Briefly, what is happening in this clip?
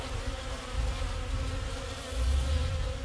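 A mass of honey bees buzzing in a steady hum, freshly released from their package into an open hive. A low rumble swells a couple of times underneath.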